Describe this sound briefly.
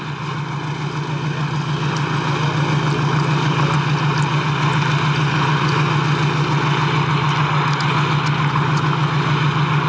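Lockheed Hudson's radial piston engines running on the ground at low power, a steady, rapidly pulsing throb with propeller noise.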